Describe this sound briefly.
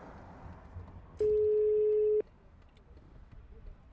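Telephone ringback tone heard through a mobile phone as a call is placed.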